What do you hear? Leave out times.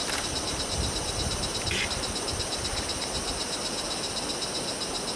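Steady chorus of insects, a high-pitched, finely pulsing buzz.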